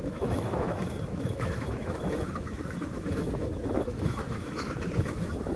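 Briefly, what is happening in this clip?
Bamboo train (norry) running along the rails: a steady rumble with wind buffeting the microphone and a few sharp clacks.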